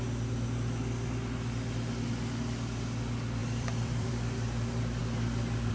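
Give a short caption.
A motor running steadily with a low, even hum.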